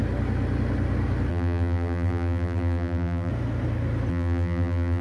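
Vehicle engine running steadily while driving, heard from inside the cab as a constant low hum with road noise.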